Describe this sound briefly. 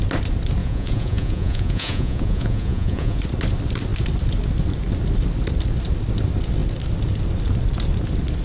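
Wood fire burning in a fireplace.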